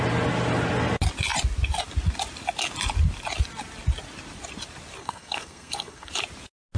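A faint steady hum, then, about a second in, irregular crunchy clicks and a few soft low thumps: an alpaca chewing.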